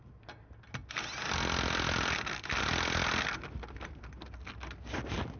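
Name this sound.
impact wrench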